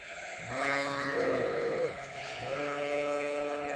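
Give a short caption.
Sheep bleating over and over: a string of long bleats of different pitches from several animals, some overlapping, with only short gaps between them.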